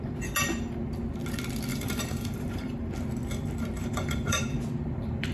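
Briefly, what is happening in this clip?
Eating utensils clinking and scraping against dishes and food containers.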